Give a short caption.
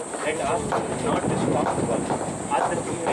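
Indistinct voices of cricket players calling across the field.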